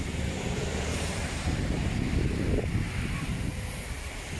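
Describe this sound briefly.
Urban street traffic: vehicles passing.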